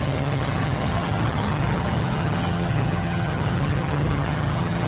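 Car engine idling: a steady low hum that grows louder for a couple of seconds in the middle, over a faint outdoor hiss.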